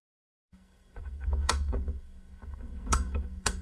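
Close handling noise with a low rumble and three sharp clicks of a wooden colour pencil being handled and set down on the sketchbook, over a faint steady hum. It starts abruptly under a second in.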